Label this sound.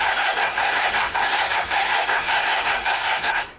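starter motor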